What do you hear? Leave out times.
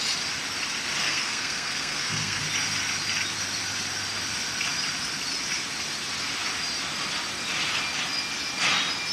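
Automatic glass bottle washer running, with a steady high hiss and dense clinking and clatter of glass bottles jostling against each other as they crowd onto the discharge conveyor; sharper clinks stand out here and there.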